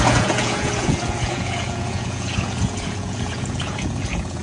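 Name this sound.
liquid pouring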